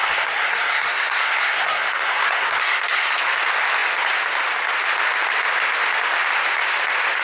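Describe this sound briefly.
A large audience applauding: dense, continuous clapping from hundreds of hands that holds steady without a break.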